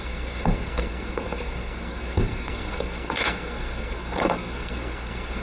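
Sharp plastic clicks as wires are punched down into a Cat6 keystone jack with a punch-down tool and the jack is handled: four clicks spaced about a second apart, the loudest a double click about three seconds in.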